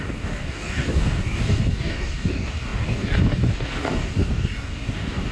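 Wind buffeting the microphone over the steady rumble of a mountain bike rolling down a dirt trail, with a few brief knocks from the bike around the middle.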